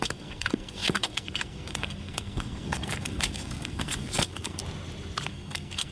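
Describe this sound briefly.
A small panfish flopping on bare ice.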